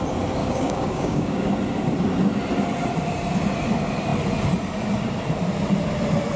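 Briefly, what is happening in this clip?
Electric commuter train running past on the track.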